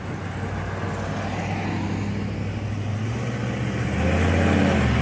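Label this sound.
car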